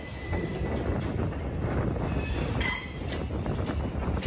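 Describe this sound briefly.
Freight cars rolling close by over a steel girder railway bridge.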